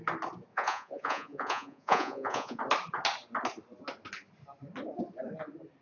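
Table tennis ball clicking back and forth between paddles and table in a fast rally, several hits a second. The hits thin out about four seconds in.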